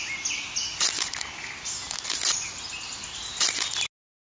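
Clusters of sharp clicks or cracks, four in all about a second and a quarter apart, over faint high chirping; the sound cuts off suddenly about four seconds in.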